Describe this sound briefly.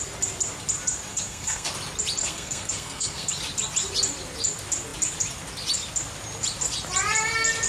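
Small birds chirping in quick, high-pitched repeated notes.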